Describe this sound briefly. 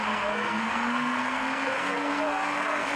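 Holden Commodore doing a burnout.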